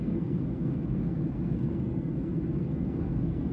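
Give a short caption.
Steady cabin noise of a Boeing 737-700 airliner: an even, low roar of the jet engines and rushing air heard from inside the cabin, with no change in pitch or level.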